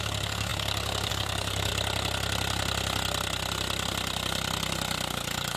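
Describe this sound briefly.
Powertrac Euro 50 tractor's three-cylinder diesel engine running under load as it pulls a tined cultivator through ploughed soil.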